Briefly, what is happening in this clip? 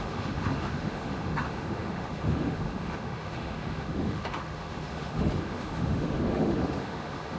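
Wind buffeting the microphone in gusts, a low rumble that swells and fades throughout.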